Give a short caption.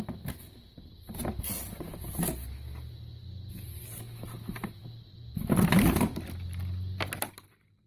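Tissue paper and plastic wrapping rustling and crinkling as hands dig through a cardboard box, with irregular crackles and knocks against the box.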